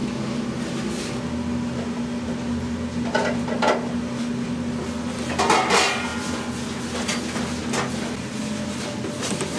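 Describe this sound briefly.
Kitchen work noise: a steady machine hum with a few clinks and clatters of metal utensils or dishes.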